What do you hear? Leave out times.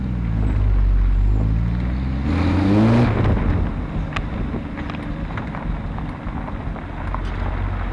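1973 Triumph TR6's straight-six engine pulling away and accelerating through the gears. Its note climbs and drops back at each shift, with three loud pulls. It is heard from the open cockpit, its carburettors freshly tuned.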